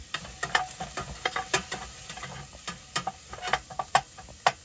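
Spatula stirring red onion sautéing in a stainless steel pot: many irregular scrapes and knocks against the pot, several a second, over a low sizzle.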